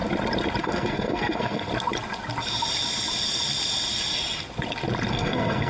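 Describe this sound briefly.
Scuba diver breathing through a regulator underwater.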